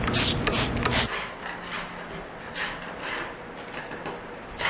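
Hand scraper blade scraping stripper-softened, bubbled paint off a painted tabletop in several short rasping strokes, heaviest in the first second.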